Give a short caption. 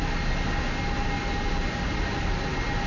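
Steady low rumble of the ambience in a large roofed market hall, with a faint steady whine over it.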